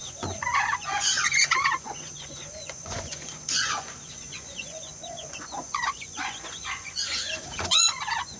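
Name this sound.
lorikeet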